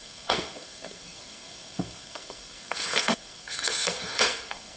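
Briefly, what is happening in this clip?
Plastic clicks and knocks from handling a portable CD player.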